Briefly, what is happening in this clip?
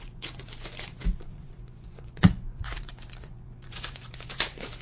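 Plastic trading-card pack wrappers on Prizm basketball packs crinkling and tearing as they are opened by hand one after another, with cards handled in between.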